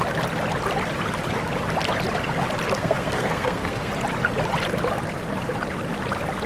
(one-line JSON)
{"title": "Chem. des Teppes, Aix-les-Bains, France - Le Sierroz", "date": "2022-07-30 10:50:00", "description": "ZoomH4npro posé sur une pierre au milieu du Sierroz à son plus bas niveau suite à la sécheresse.", "latitude": "45.70", "longitude": "5.89", "altitude": "239", "timezone": "Europe/Paris"}